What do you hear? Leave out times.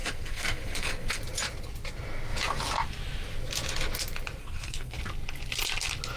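Close-up crinkling and tearing of jewellery packaging as a necklace is unwrapped and taken out, in many short, irregular rustles.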